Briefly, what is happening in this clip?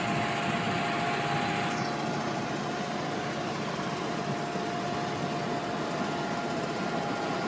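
Heavy diesel engine running steadily at idle, with a steady whine over it.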